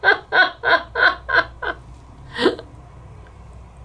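A woman laughing: a quick run of 'ha' pulses, about four a second, that dies away about two seconds in, with one more short laugh near three seconds.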